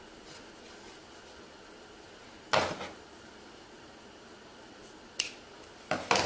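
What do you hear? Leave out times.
A few sharp knocks and clicks from painted MDF heart pieces being handled and set down on a wooden workbench.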